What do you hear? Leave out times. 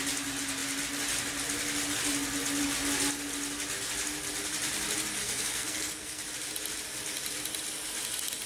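KATO E233 series 3000 model train running on the layout track: a steady electric motor hum over the hiss and rattle of its wheels on the rails.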